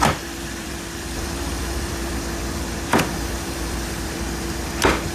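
A few sharp knocks over a steady hum: two close together at the start, one about three seconds in, and another about five seconds in followed by a couple of lighter taps.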